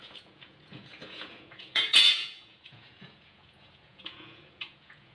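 Metal spatula scraping and tapping on a steel plate while a crisp fried flatbread is broken into pieces, with one loud metal clatter about two seconds in.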